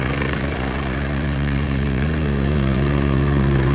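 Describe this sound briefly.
AgustaWestland AW109SP GrandNew helicopter, with its twin Pratt & Whitney PW207C turboshafts and main rotor running, descending into a low hover over grass.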